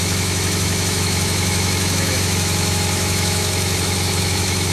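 Ford CL-40 skid-steer loader's engine running steadily at idle.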